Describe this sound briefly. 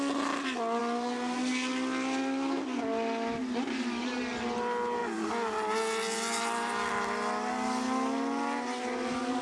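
Historic Formula 2 single-seater racing cars running at high revs as they pass. The engine notes climb and drop back again and again through gear changes and lifts for the corners.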